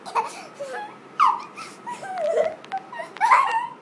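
A young child's high-pitched squeals and whiny cries in short outbursts. The loudest come about a second in and again near the end.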